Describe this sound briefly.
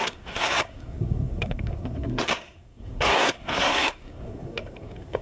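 Nerf MEGA Centurion dart blaster being fired and primed again between shots.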